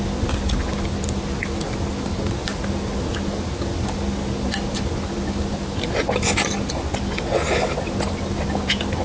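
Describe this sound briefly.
Close-miked eating: wooden chopsticks clicking against a plate of spicy braised fish.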